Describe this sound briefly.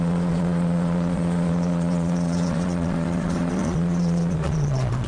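Citroën Saxo VTS 8V Copa race car's four-cylinder engine at full throttle on track.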